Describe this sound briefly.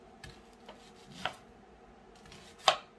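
Kitchen knife cutting through an onion and striking a chopping board, four or five sharp knocks at an uneven pace.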